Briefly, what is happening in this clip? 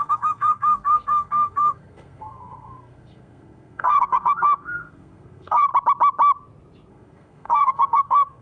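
Zebra dove singing.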